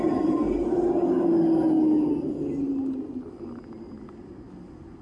Soundscapes > Urban
final tram 7
finland, hervanta, tram